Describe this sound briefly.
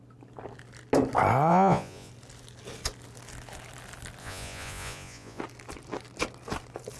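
A man chewing and crunching close to the microphone on wraps of salted napa cabbage with raw oysters and boiled pork, with many small wet mouth clicks.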